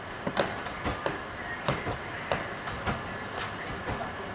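Paper plate making machine running, with a steady mechanical background and irregular clicks and clacks, roughly three a second.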